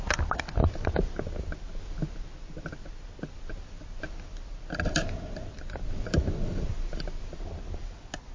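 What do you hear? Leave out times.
Muffled underwater handling noise from a freediver's gear: scattered clicks and knocks on the camera housing and speargun.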